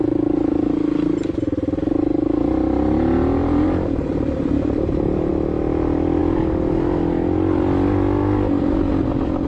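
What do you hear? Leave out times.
Suzuki DR 125's single-cylinder four-stroke engine running loud under load, its pitch rising and falling as the throttle is worked.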